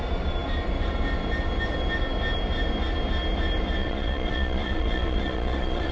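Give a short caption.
Class 66 diesel locomotive's two-stroke V12 engine running steadily just after start-up.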